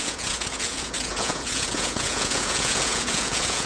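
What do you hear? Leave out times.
Ground firework fountains burning: a continuous loud hiss of spraying sparks, dense with crackles and small pops, with no real gap.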